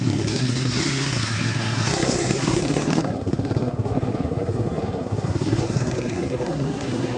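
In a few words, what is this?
dirt bike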